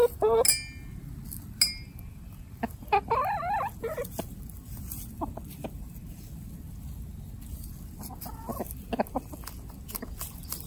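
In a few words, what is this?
chicken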